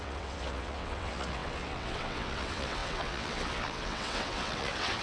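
Steady rush of a fast-flowing river current, with wind rumbling on the microphone.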